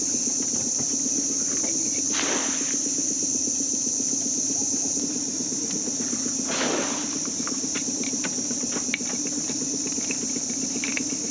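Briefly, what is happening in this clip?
Insects droning steadily at a high pitch over the low steady hum of the tinny's motor idling.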